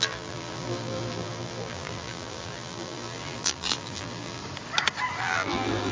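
A few sharp metallic clicks of steel tongs against an aluminium steamer pot. A rooster crows in the background about four and a half seconds in.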